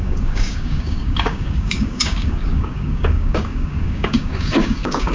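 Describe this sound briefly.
Close eating sounds: chopsticks clicking against ceramic bowls and plates in scattered short taps, with chewing.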